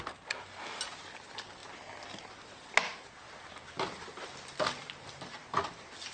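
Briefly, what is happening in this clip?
Footsteps crunching and knocking over debris and a littered floor.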